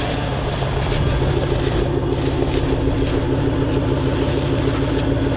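Exhaust of a 2007 Chevy pickup's 6.0-litre V8 idling just after a cold start at 9 below zero. A steady, even note that grows a little louder about half a second in.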